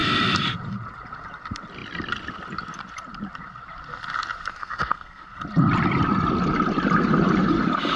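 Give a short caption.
Scuba diver breathing underwater through a regulator.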